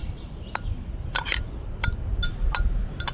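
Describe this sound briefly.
Metal spoon clinking and scraping against a small glass bowl while rice is spooned out, a string of light, irregular clinks.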